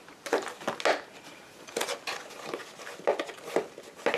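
Plastic takeout salad container being handled and opened: irregular sharp clicks and crinkles of the plastic lid and packaging.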